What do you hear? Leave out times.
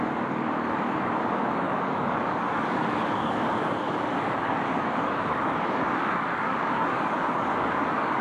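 Steady outdoor rushing noise of river water and distant road traffic.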